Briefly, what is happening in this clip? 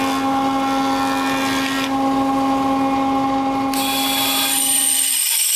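A few light knocks and clicks of workshop handling.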